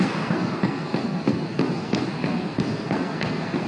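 A 2-inch battle rope being whipped in quick alternating waves, its slack slapping the hardwood gym floor in a fast, even run of slaps, about three a second.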